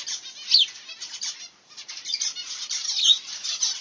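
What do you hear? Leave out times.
Budgerigars chattering and warbling continuously.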